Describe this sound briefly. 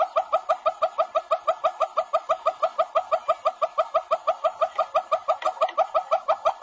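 Small birds chirping.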